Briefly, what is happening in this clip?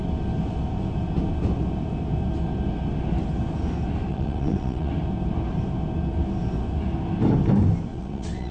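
Inside a Taiwan Railways EMU600 electric multiple unit running along the line.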